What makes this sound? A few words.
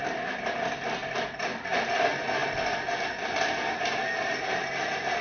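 food processor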